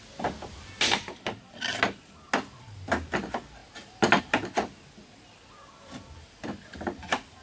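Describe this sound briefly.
Hammer driving nails into wooden roof boards, in several runs of quick, sharp strikes.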